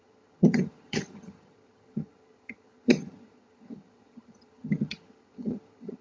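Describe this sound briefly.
Camera ball head being handled and fitted: a scatter of irregular light clicks and knocks.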